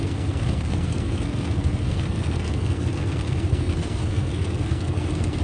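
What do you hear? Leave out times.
Steady road noise inside a car driving on a rain-soaked road: engine and tyre rumble with a faint steady hum and a hiss of spray over it.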